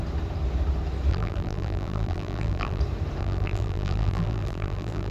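Typhoon wind and rain heard from inside a building: a steady low rumble with scattered taps and drips of rain.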